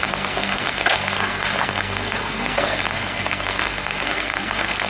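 Duck frying in a large pan of hot oil: a steady sizzle dotted with small crackles and pops, with a sharper pop about a second in and another near the end. A faint low hum runs underneath.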